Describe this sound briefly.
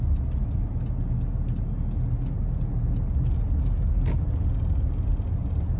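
Steady low rumble of a car driving along, heard from inside its cabin: road and engine noise.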